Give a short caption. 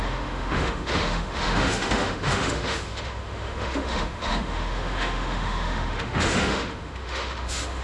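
Heavy diesel truck engines idling steadily, with several short bursts of air hiss from the trucks' air systems.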